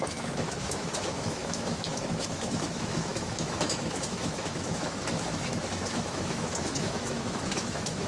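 Light drizzle falling steadily, with scattered drips tapping.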